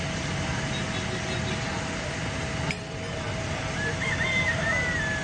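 A JCB's diesel engine runs steadily under outdoor noise. About two and a half seconds in there is a sudden break, and a short high wavering tone follows near the end.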